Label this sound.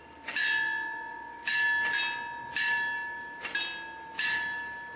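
level crossing bell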